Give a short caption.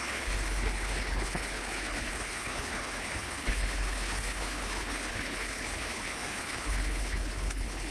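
Rushing water of a swollen monsoon stream.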